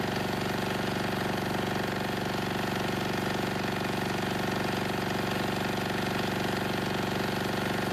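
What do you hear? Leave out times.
Denyo DA-2405 diesel generator running steadily under about 1.7 kW of heater load on water-emulsified diesel (20% water by weight).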